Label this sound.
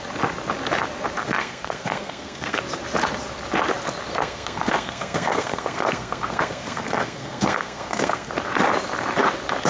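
footsteps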